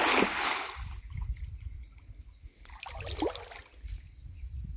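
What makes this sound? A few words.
cast net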